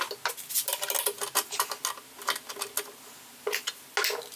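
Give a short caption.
Wood lathe spinning a wooden blank while a hand-held turning tool cuts into it.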